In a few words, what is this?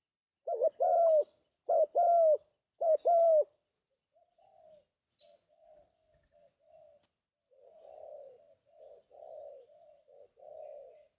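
dove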